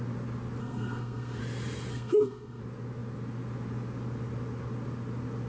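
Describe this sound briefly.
A glass mug lifted for a drink and set back down on a wooden tabletop.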